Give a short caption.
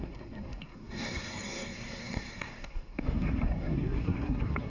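Scuba breathing heard underwater through a camera housing.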